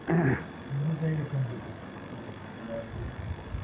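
Men's voices in a room: a short loud exclamation just after the start, then low murmured talk, fading to faint room noise.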